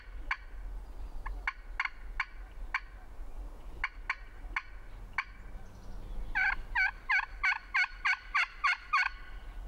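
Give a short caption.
Friction pot turkey call worked with a wooden striker, imitating a hen turkey.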